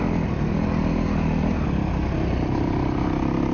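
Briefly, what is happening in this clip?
Enduro dirt bike engine running under riding load, its pitch rising and falling as the throttle opens and closes.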